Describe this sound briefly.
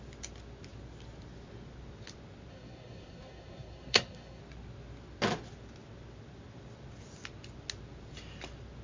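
Trading cards and clear plastic sleeves and a toploader being handled: a handful of brief sliding and clicking sounds of card on plastic.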